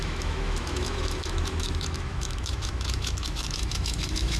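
Plastic seasoning sachet crinkling as ground pepper is shaken from it into a saucepan, heard as light crackles and clicks that come thicker near the end, over a steady low rumble.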